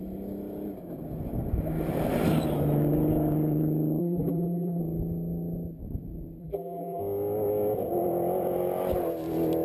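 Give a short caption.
Rally car engines running hard as the cars pass close by on a dirt track.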